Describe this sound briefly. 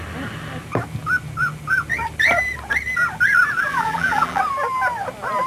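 A litter of 24-day-old puppies whimpering and whining, many short high cries falling in pitch and overlapping, in two busy bouts with a quieter stretch between.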